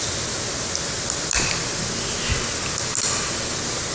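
A few faint, sharp clicks from handling at a lectern while a presentation slide is advanced: one about one and a half seconds in, then a quick cluster of three near the end, with a soft low thump between them, over quiet room tone.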